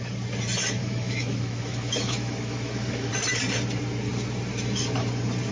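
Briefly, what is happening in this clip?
New Holland T7040 tractor engine running steadily at a crawl, with irregular metallic clanks and rattles from the rear hose reel frame as it pays out the umbilical slurry pipe.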